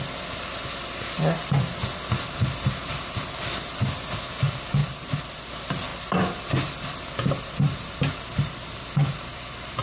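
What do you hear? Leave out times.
Ground chicken sausage and diced vegetables sizzling in a stainless steel pan while a plastic spatula stirs them, with a steady hiss and frequent irregular taps of the spatula against the pan.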